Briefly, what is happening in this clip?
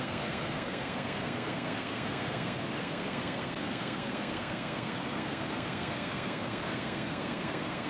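Waterfall plunging over rock into a pool: a steady, unbroken rush of water.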